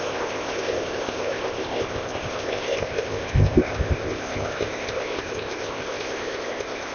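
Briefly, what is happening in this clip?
Shallow rocky stream rushing and splashing over stones close by, a steady full rush of water.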